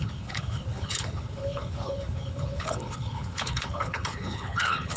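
A rabbit chewing a piece of raw carrot: quick, irregular crunching clicks, over a steady low rumble.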